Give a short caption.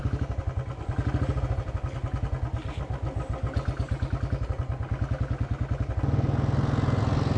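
Motorcycle engine running under way.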